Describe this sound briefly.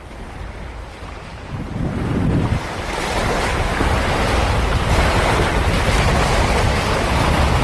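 Water rushing and splashing past a moving boat, with wind buffeting the microphone.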